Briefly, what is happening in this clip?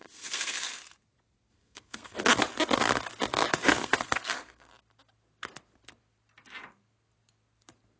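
Scissors snipping rubber balloons and the rubber tearing as they are cut open, in a series of short, irregular crackly bursts.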